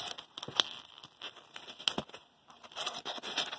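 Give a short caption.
Polystyrene foam insulation being handled and pulled apart.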